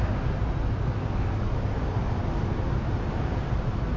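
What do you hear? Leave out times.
Street traffic heard from a vehicle driving through town: a steady low rumble of engine and road noise, with other motorbikes and cars passing.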